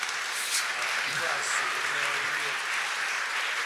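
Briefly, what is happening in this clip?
Audience applauding, a steady dense clapping that starts at once and keeps on evenly.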